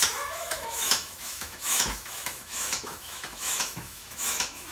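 Hand balloon pump being worked steadily, a short puff of air with each stroke, about seven strokes at a bit more than one a second, as it inflates a latex balloon.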